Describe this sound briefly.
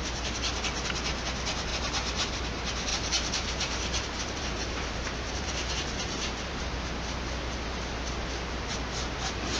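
Nylon flat brush scrubbing acrylic paint across canvas in rapid short back-and-forth strokes, a faint scratchy rubbing.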